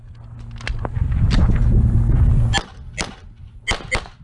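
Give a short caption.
Semi-automatic pistol shots, mostly in quick pairs.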